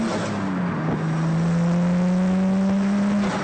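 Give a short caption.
Nissan Skyline R33 GTS-T's turbocharged RB25DET straight-six, tuned to about 360 bhp, heard from inside the cabin as the car drives and accelerates. The engine note climbs and falls several times, each climb cut off by a sudden drop in pitch at a gear change.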